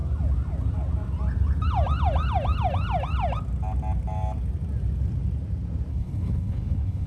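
Police motorcycle sirens yelping in quick rising-and-falling sweeps, about four a second, for nearly four seconds, then a short pulsing horn tone, over the steady low rumble of the police motorcycles' engines riding past.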